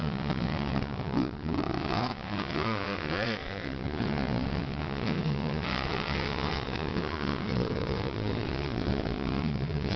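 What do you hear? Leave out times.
Dirt bike engines revving as several racers ride past one after another. Their pitch rises and falls with the throttle.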